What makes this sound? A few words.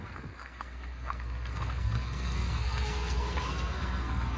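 wind noise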